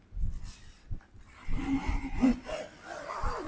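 Wooden sliding pizza peel scraping and rubbing across a floured countertop in a series of uneven strokes as it is worked under a pizza.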